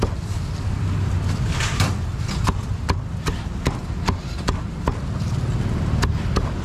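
Cleaver chopping roast meat: sharp, short chops at an uneven pace of about two a second, over a steady low rumble of street traffic.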